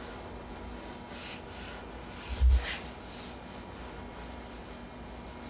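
Hands rolling ropes of potato gnocchi dough on a floured wooden counter: soft rubbing and brushing, with one dull thump about two and a half seconds in.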